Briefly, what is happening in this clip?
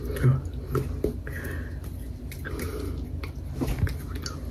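Soft mouth sounds of a person signing silently: breaths, lip smacks and tongue clicks, with light taps and rustles of hands and a bracelet, over a steady low hum.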